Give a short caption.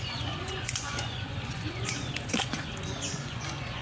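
Scissors snipping through river prawn shell: a few sharp cuts.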